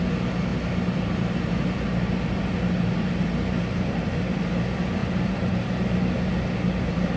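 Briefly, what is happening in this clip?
A steady low mechanical hum over a soft hiss, unchanging throughout, with no distinct knocks or calls standing out.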